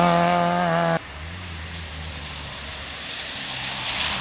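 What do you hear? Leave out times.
Rally car engines at full throttle. First a car revs hard.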